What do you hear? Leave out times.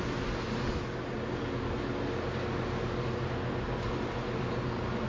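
Scrapyard machinery running with a steady low drone and a constant hum.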